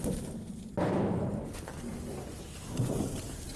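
Metal lid of a gas grill lowered shut with one sharp clank about half a second in, ringing and fading over about a second.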